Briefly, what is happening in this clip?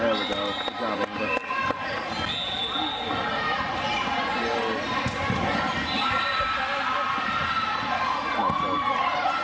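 Volleyballs being hit and bouncing on a hard court floor, amid overlapping voices of players and spectators in a large sports hall.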